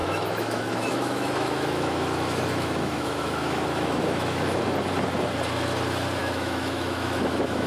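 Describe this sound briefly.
Can-Am Maverick side-by-side's engine running while driving a rocky dirt trail.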